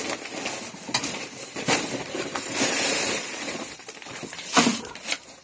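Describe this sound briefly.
Paper feed sacks crinkling and rustling while dry pig feed is scooped into buckets: an irregular run of rustles and small knocks.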